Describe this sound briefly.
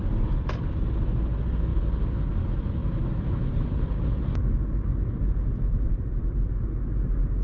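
Mercedes-Benz A180d with a 1.5-litre four-cylinder turbodiesel, driven on the Autobahn and heard from inside the car.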